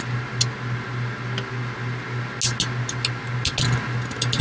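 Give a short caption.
Light handling clicks and taps close to the laptop microphone.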